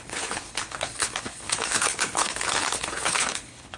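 Plastic wrapping crinkling and crackling as a wrapped food packet is handled and lifted out of a cardboard box, a quick run of crackles that dies away near the end.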